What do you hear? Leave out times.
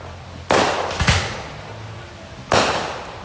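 Aerial fireworks bursting: about seven sharp bangs at uneven spacing, each trailing off in a rolling echo.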